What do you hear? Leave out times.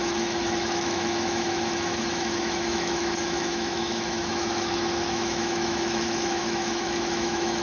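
Hankook PROTEC-9NC CNC lathe running while turning a steel shaft: a steady machine hum with a clear pitched tone over the noise of the cut.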